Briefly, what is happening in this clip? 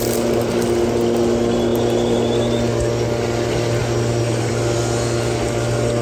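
A small engine running steadily with an even hum that does not change in pitch.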